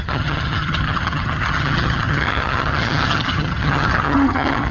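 Mountain bike descending a loose gravel trail: tyres crunching over stones and the bike clattering over rough ground in many small knocks, with wind rumbling on the microphone.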